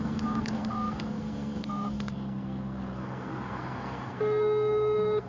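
Mobile phone call being placed: three short keypad beeps with light clicks, then a single one-second ringback tone as the call rings through.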